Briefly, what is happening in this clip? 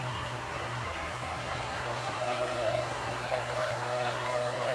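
Antique fire trucks passing with engines running in a steady low drone while their sirens wail.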